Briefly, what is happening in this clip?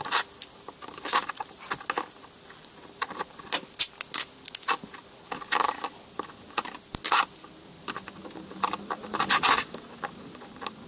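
Paper masking tape being crinkled, torn and pressed onto a finned cylinder head by hand: irregular crackles, scrapes and light clicks.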